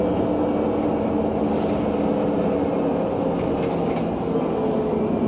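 Heuliez GX 137L city bus under way, heard from inside the cabin: steady engine and road noise with a faint low drone.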